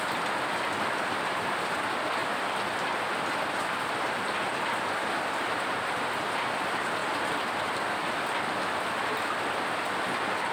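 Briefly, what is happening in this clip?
Steady rain falling on a wet concrete yard, a constant even hiss with scattered single drop hits standing out.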